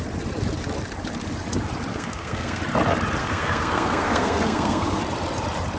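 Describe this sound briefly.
Wind rushing over the microphone of a camera riding along on a moving bicycle, with a steady low rumble.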